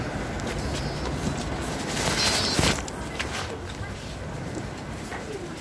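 Busy station ambience: indistinct voices over a steady low rumble, with scattered knocks and a brief high chirp about two and a half seconds in.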